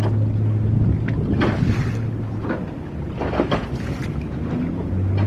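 Boat engine droning steadily on the water, fading somewhat in the middle and swelling again near the end, with wind buffeting the microphone and water splashing in gusts.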